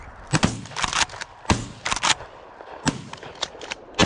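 Shotgun firing: about five loud blasts spread unevenly over four seconds, with several fainter shots between them.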